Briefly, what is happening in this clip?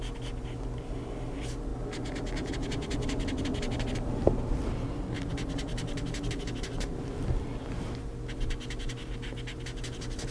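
Ranger detail ink-blending tool with a foam pad being rubbed over coloring-book paper to work in Distress Ink.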